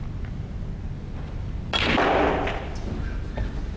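Snooker shot: the cue tip clicks sharply against the cue ball about two seconds in, then the cue ball clicks against an object ball a fraction of a second later, with a tail that fades over most of a second.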